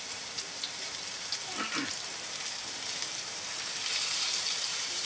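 Flour-dusted pork loin steaks sizzling in hot oil in a frying pan, with a steady hiss and scattered crackles. The sizzle grows louder about three and a half seconds in as another steak is laid into the pan.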